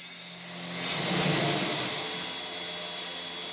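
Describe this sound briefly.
Sliding table saw running with a steady hum and high whine, its tilted blade cutting through the bottom rail of a timber window sash to bevel it to match the sill. Two cuts.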